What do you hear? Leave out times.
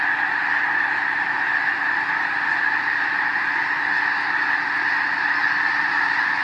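A huge flock of snow geese calling in flight, thousands of overlapping honks merging into one steady, unbroken chorus; the flock has been flushed into the air by a passing bald eagle.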